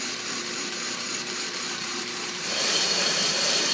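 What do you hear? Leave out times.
Metal lathe turning a steel bushing made from old oil-well drill stem. The machine runs steadily.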